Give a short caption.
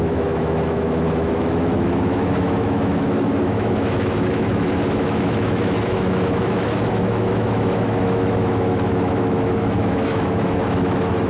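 Airboat engine and its air propeller running loud and steady while the boat is underway. The pitch sags slightly and recovers a few times.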